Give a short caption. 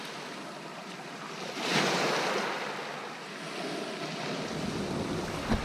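Small waves breaking and washing up a shingle beach, swelling and ebbing.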